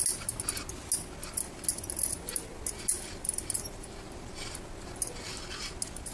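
Silicone brush dabbing and spreading oil in the cups of a stainless-steel idli plate: a string of light, irregular ticks and clinks of the brush on the metal, busiest at the start.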